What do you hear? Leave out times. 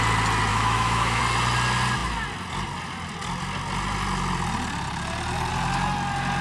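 New Holland TS90 tractor's diesel engine running while working the soil heaps.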